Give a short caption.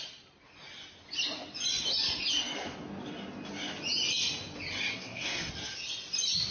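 Birds squawking and chirping, a busy run of short, high-pitched calls one after another.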